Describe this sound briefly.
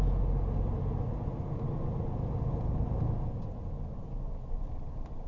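Steady low rumble of a moving bus's engine and road noise, heard from inside the passenger cabin.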